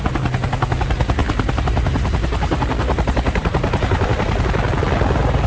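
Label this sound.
drone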